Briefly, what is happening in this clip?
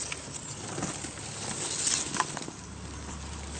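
Rustling of long grass stems and dry leaf litter being brushed through by hand, with a few light crackles and clicks.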